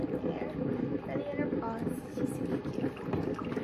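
Coffee machine brewing espresso on its specialty setting, running loud with a steady low drone.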